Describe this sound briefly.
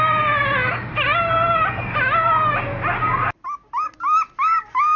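Puppies howling.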